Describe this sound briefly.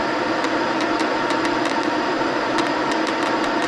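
Air purifier fan running with a steady hum and hiss, with faint scattered ticks over it.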